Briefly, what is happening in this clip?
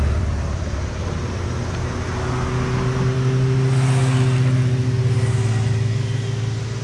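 Motor vehicle engines passing close by on a road.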